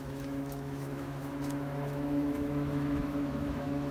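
An engine running steadily, a low even hum at one pitch that grows a little louder over the few seconds.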